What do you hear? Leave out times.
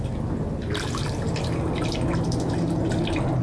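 Ducks dabbling and paddling in a shallow plastic paddling pool.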